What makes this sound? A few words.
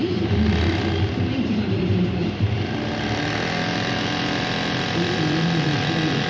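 sewing machine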